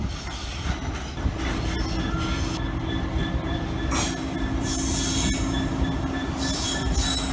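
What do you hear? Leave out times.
GBRf Class 66 diesel locomotive, with its EMD two-stroke engine, running past slowly hauling a train of box wagons.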